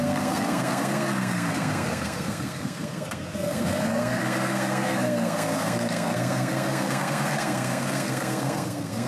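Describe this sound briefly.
Off-road 4x4 engines revving hard under load, the pitch rising and falling over and over as the wheels fight for grip in mud.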